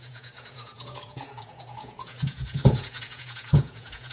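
Toothbrush scrubbing teeth in quick repeated strokes, over a steady low hum. Two dull thumps come about three seconds and four seconds in.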